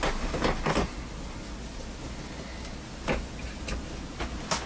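Spring-loaded retractable curtain roller being worked by hand. It gives three quick clicks and knocks at the start, then two single clicks later. The tension roller is not rolling properly, and the owner suspects staples caught in its springs.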